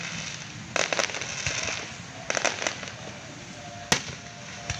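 Aerial fireworks shells bursting as sharp bangs over steady background noise: two about a second in, a quick cluster of several around two and a half seconds, and the loudest single bang about four seconds in.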